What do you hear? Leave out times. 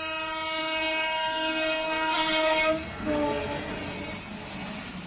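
Train horn sounding one long multi-tone blast over the rumble of a moving train.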